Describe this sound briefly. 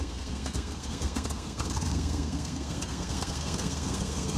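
350 Chevrolet V8 with a tunnel-ram intake and two carburettors, idling steadily in the 1976 AMC Gremlin X it powers.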